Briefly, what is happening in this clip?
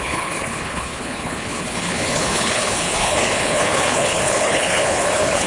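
Heavy tropical downpour falling steadily, mixed with traffic driving on the flooded road.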